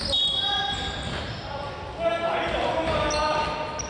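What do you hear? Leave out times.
Basketball game in a large echoing sports hall: a ball bouncing on the wooden court as players dribble, with players' voices calling out over the hall's steady din.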